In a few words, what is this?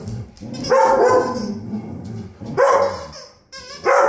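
dog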